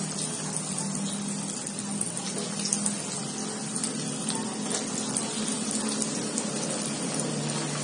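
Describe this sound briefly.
Breaded tofu pieces deep-frying in hot oil in a wok: a steady sizzle with small crackles, which starts sharply as the first piece goes into the oil.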